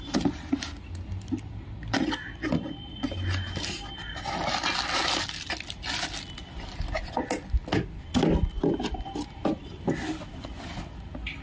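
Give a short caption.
Box cutter slicing through tape and cardboard on small packaging boxes, the flaps being torn and pulled open, amid clicks and knocks from handling the boxes and crinkling plastic wrapping.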